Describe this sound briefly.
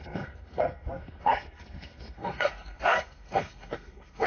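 Dutch Shepherd puppy barking repeatedly in short single barks.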